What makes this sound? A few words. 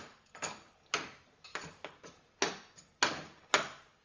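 model engine propeller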